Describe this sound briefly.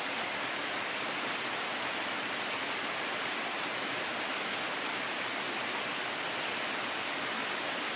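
Small waterfall cascading over rocks into a pool: a steady, unbroken rush of falling and splashing water.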